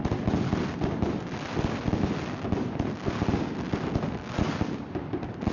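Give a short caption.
A ground firework fountain shooting a tall column of sparks.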